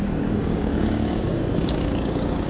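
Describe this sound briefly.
Road traffic: a steady rumble of vehicle engines running close by.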